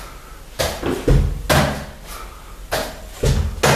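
Volleyball being set with the fingertips against a door and caught, a series of six or so sharp slaps and thuds a second or less apart, ringing briefly in a small bare room.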